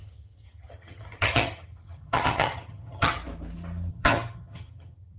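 Handling noise of planner materials on a desk: a planner dashboard and papers being picked up and set down, giving about five sharp knocks and clatters, with a brief low rumble near the middle.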